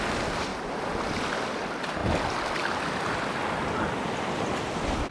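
Ocean surf surging and foaming over a shallow reef, with wind rumbling on the microphone.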